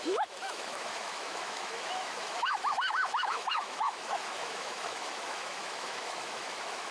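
Shallow stream running steadily over rocks, with a few short rising calls at the start and a quick run of short high calls about two and a half seconds in.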